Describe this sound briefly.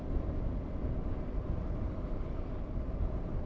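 Yamaha R15M's 155 cc single-cylinder engine running at a steady cruise, under heavy wind rumble on the GoPro action camera's microphone.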